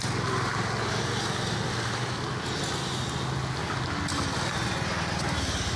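Auto-rickshaw engine idling with a steady low pulsing hum. A couple of sharp clicks stand out, once near the start and again about four seconds in, as a shovel strikes into the rubbish heap.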